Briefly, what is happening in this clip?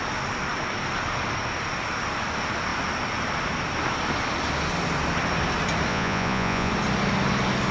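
Boeing 777-300ER's two GE90-115B turbofan engines at takeoff thrust as the airliner lifts off and climbs out: steady jet noise.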